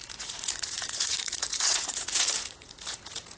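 A 2022 Bowman's Best trading-card pack wrapper crinkling and tearing as it is opened and the stack of cards is slid out. It makes a run of small crackles, loudest around two seconds in, that fades near the end.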